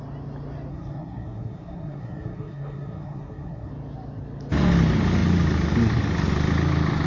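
Street sound in the cold outdoors. A low steady hum runs for about five seconds, then the sound jumps suddenly to a louder noise with a car engine running nearby.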